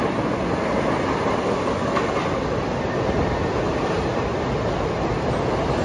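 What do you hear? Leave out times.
Chicago 'L' train on the Brown Line pulling into an elevated station.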